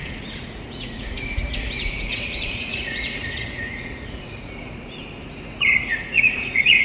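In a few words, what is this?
bird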